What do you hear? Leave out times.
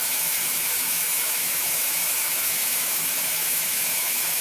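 Shower running: a steady hiss of water spray.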